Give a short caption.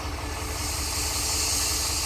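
CRRC Qishuyan (CSY) diesel-electric locomotive's engine running steadily with a deep, even note.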